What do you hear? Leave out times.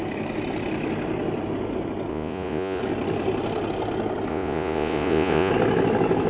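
British Rail Class 37 diesel-electric locomotive, its English Electric V12 engine working hard under power, getting steadily louder as it approaches, with a faint high whistle above the engine note. A few short bursts of rapid clicking come late on.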